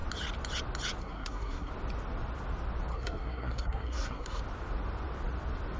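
A spoon scraping inside a metal mug while scooping up rice: a cluster of short scrapes in the first second and a couple more about four seconds in, over a steady low rumble.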